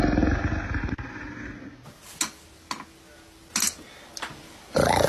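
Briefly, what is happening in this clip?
Big-cat roar played as a sound clip.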